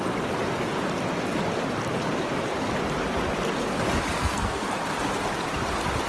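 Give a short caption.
Mountain river rushing over boulders.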